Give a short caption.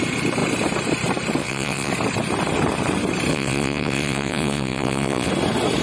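Wind buffeting the microphone and the running noise of a moving motor scooter, a steady rushing rumble.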